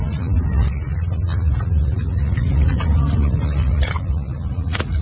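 A dog eating bones and rice from a plastic tub, with several sharp clicks of teeth on bone and plastic, over a steady low rumble and a constant high-pitched whine.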